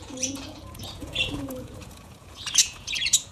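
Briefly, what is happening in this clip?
A flock of budgerigars chirping and chattering busily while feeding, with wings flapping now and then as birds fly in. Short, low, cooing calls run underneath the chatter.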